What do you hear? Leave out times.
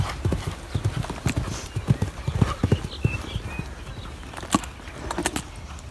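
Connemara pony mare's hooves cantering on a sand arena surface, an uneven run of thuds.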